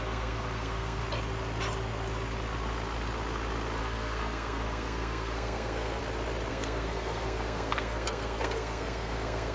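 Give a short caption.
Outdoor air-conditioner condensing unit running with a steady electrical motor hum, on a unit whose compressor is not running because of a failed run capacitor.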